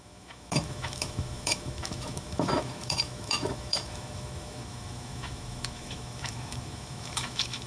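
A metal spoon scraping and clinking against a ceramic bowl as cooked rice is stirred. Several sharp clinks start about a second in, the loudest just before four seconds. After that a steady low hum remains, with a few faint clicks near the end.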